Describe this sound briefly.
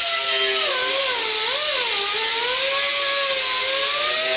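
Die grinder with a 2-inch Scotch-Brite wheel deburring the edge of a long aluminium stiffener: a whine over a hiss, its pitch wavering as the wheel is worked along the edge.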